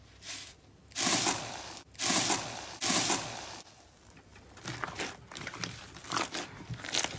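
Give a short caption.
Hands kneading and squeezing thick slime in a glass bowl.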